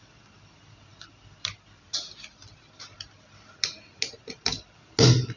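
Scattered light clicks and taps from paper pages and a clear plastic mini ring binder being handled, then one sharp metallic snap about five seconds in as the binder's metal rings are pressed shut.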